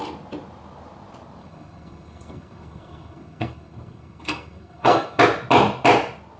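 Knocks on the board panels of a box bed's storage compartment as they are fitted: a few light taps, then four sharp knocks in quick succession near the end.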